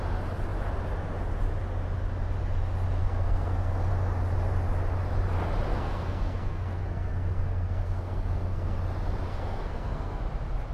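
Wind rumbling on the microphone over the steady wash of surf breaking on the beach, the surf swelling briefly about five and a half seconds in.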